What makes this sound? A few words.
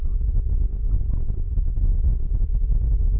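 bow shot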